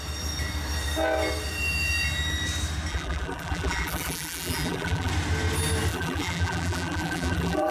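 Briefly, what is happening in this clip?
CSX freight locomotive horn sounding a series of long and short blasts as the train approaches and passes, over the heavy low rumble of its diesel engine.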